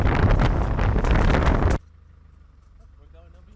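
Wind buffeting the microphone over the rumble and rattling knocks of an open vehicle driving on a dirt track, cut off abruptly about halfway through. A quiet stretch with a faint voice follows.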